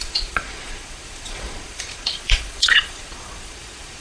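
A few faint, scattered clicks of computer keys and mouse buttons as code is edited, with a quick cluster about two and a half to three seconds in.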